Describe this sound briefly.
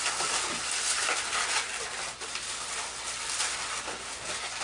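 Inflated latex twisting balloons (260s) rubbing and squeaking against each other and against the hands as they are twisted and tied together, an irregular run of short squeaks and rubbing.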